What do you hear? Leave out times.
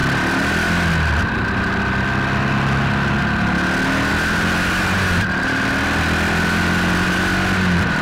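Yamaha XT225's single-cylinder four-stroke engine idling steadily.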